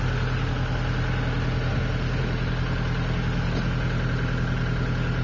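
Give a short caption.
Compact tractor's engine idling steadily.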